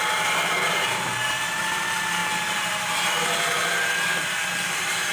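Handheld power tool spinning a small sanding disc against steel, grinding surface rust off a fan's metal frame and struts. A steady motor whine over the scratch of the disc, its pitch drifting slightly as the disc bears on the metal.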